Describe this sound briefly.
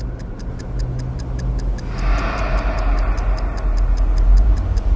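A clock ticking steadily over a low hum, with three passing swells of soft noise and a couple of sharp knocks.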